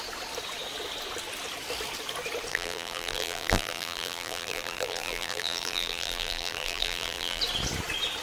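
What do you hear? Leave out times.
Water trickling steadily into a fish pond, with intermittent bird chirping.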